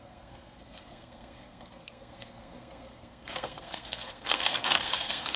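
A few light ticks of tortilla chips being set on a foil-lined pan. Then, about three and a half seconds in, a loud crackling of a plastic bag of tortilla chips and the chips rustling inside it as a hand digs in for more. This lasts about two and a half seconds.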